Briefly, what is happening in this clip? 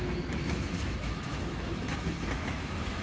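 Freight cars of a mixed freight train rolling past: a steady low rumble of wheels on rail with scattered clicks over the rail joints.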